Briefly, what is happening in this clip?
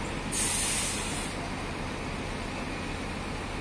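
Diesel engine of a large coach bus running steadily as the bus manoeuvres slowly.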